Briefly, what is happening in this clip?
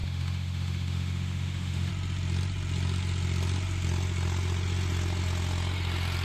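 John Deere 5105 tractor's three-cylinder diesel engine running steadily.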